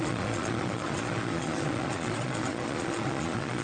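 Graphite pencil writing on a paper worksheet: faint, irregular scratching strokes as words are written out, over a faint steady low hum.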